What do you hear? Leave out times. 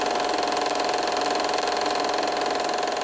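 A small machine running steadily: a fast, even rattle over a constant mid-pitched hum.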